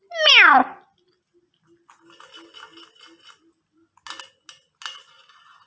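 Alexandrine parakeet imitating a cat's meow: one loud call that falls in pitch and ends about a second in, then a few faint clicks.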